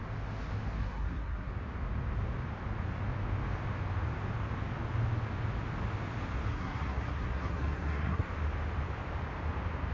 Highway Far Perspective
Cars, Far, Highway, Motorway, Perspective, Road, traffic